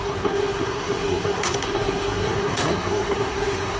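Steady hum of a MIG welder's machine, powered up, while the feed wire is pulled back by hand on its spool, with a few sharp clicks from the spool and wire-feed drive being handled, the loudest almost three seconds in.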